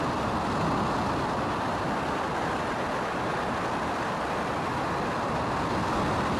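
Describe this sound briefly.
Steady rush of white water: a waterfall and its torrent in full flow, pouring over granite rock.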